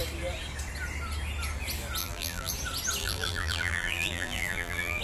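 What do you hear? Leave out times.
Several caged white-rumped shamas (murai batu) singing at once against each other: dense, overlapping whistles, trills and rapid chattering phrases. A steady low rumble runs underneath.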